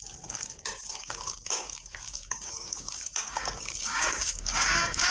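A hand squeezing and kneading a wet, crumbly cheese-and-egg dough in a glass bowl: soft squelching with a few sharp clicks. The squelching gets busier near the end.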